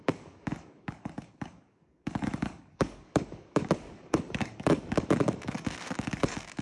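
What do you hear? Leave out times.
Funke Paranoid 2 compound firework cake (116 shots, 30 mm) firing in fast volleys: rapid launch thumps and bursts, overlaid with the dense crackle of cracker effects.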